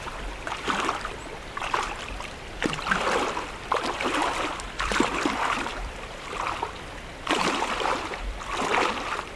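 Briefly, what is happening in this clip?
Legs wading through a shallow stream.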